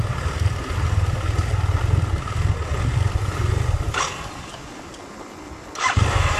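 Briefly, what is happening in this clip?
BMW F700GS parallel-twin engine idling unevenly.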